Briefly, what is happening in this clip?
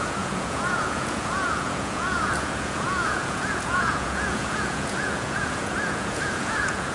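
A flock of birds calling: many short, rising-and-falling calls overlapping with no break.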